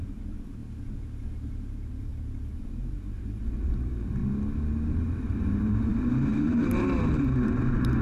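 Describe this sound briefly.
Stock exhaust of a 2008 BMW 335i E92 with its twin-turbo 3.0-litre straight-six, heard close at the tailpipe: a steady low drone while the car rolls slowly.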